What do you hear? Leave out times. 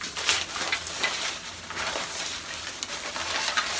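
Rustling and handling of plastic packaging as boxed items are rummaged through, in irregular scrapes and crinkles over a low steady hum.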